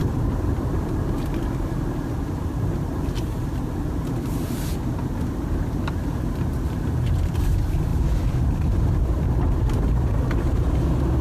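Inside a moving car's cabin: the steady low rumble of the car driving on the road, growing louder in the second half.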